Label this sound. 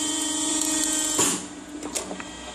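hydraulic press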